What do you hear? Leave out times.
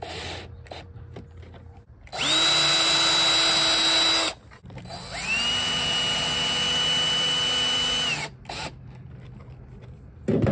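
Cordless drill driving screws into the plastic screw holes of a switch panel, tapping threads as they go. It runs in separate trigger pulls.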